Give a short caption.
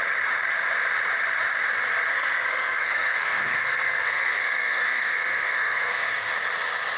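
Model train running past on layout track.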